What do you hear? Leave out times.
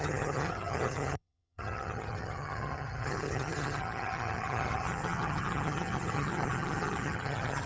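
A vehicle engine running steadily, its pitch slowly rising and falling as it revs.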